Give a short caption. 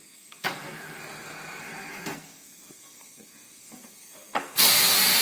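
IYASAKA SICE S419GP tire changer run through its pedal and hand controls.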